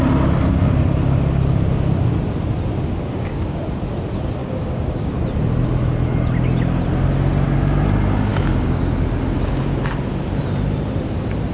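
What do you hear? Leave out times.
A road vehicle driving past.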